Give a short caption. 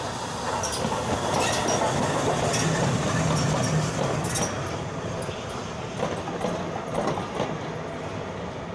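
Flying Scotsman, an LNER A3 Pacific steam locomotive, approaching and passing close by with its train.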